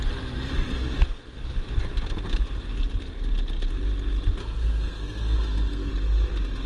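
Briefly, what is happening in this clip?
2008 KTM 300 EXC two-stroke single-cylinder engine being ridden hard, revving up and down with the throttle, with the clatter of the bike over rough ground.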